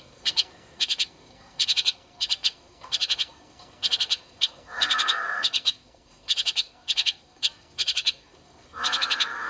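Javan mynas calling: short, rapid chattering rattles repeated every half second to a second, with two longer harsh screeches about four and a half seconds in and near the end.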